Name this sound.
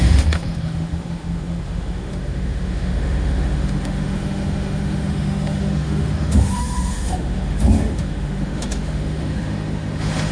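truck engine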